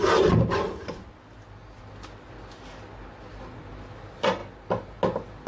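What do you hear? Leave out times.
Sheets of paper handled on a wooden desk.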